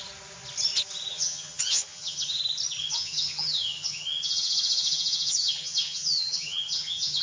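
Small parrot chirping and chattering: a quick run of high, sharp chirps, falling whistled notes and short buzzy trills.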